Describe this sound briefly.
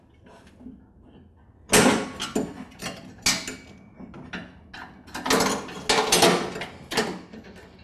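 Sharp metal clanks and rattles of a lawn tractor's steel deck linkage handled by hand as the spring is unhooked.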